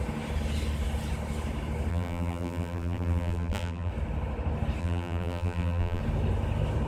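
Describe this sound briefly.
A machine engine, most likely the boom lift's, drones steadily at a constant speed.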